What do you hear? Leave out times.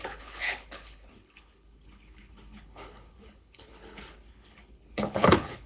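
A metal spoon scraping and clinking against steel cooking pots as cooked greens are spooned from one pot into another, in several separate clattering bursts with quieter gaps between.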